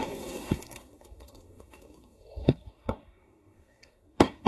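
Green peas tipped from a bowl into a pressure-cooker pot of meat in sauce with a brief rushing patter, followed by a few sharp knocks against the pot.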